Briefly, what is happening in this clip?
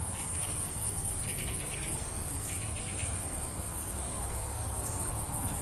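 Outdoor insect chorus: a steady, high-pitched trill that runs on without a break.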